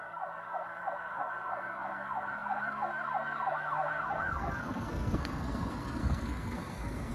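Emergency siren in a fast yelp, sweeping up and down about three times a second, which cuts off about four seconds in. A low rumble of road noise and wind follows, with a couple of knocks near the end.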